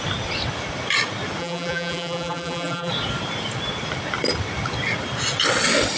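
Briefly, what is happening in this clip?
Eating from a metal cooking pan: a utensil clinks and scrapes against the pan in scattered small ticks.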